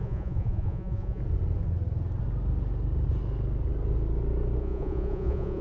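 Yamaha Aerox 155 scooter on the move: a steady low rumble of wind and engine. A hum from the single-cylinder engine grows stronger and rises slightly in pitch from about four seconds in.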